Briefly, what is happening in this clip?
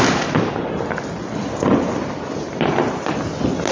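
Firecrackers and fireworks going off: a continuous crackle with several sharp bangs.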